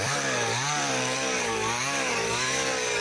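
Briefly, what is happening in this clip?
Nagano MN 6000 two-stroke chainsaw cutting through a log.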